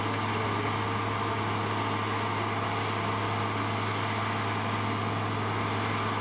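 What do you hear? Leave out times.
Diesel engine of a Mount Washington Cog Railway biodiesel locomotive running steadily, a loud, even, low drone with no change in speed.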